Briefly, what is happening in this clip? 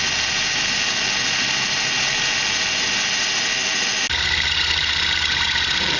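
Drill press running and drilling 8.5 mm holes through a small metal bracket clamped in a machine vise, a steady whine of several pitches.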